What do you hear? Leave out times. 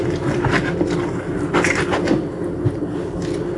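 Orange halves twisted and pressed onto a plastic hand citrus reamer: a continuous string of irregular short scraping and crunching sounds as the fruit's pulp is ground against the ridged cone.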